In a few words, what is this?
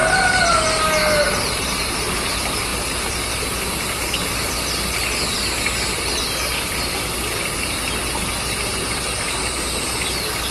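rooster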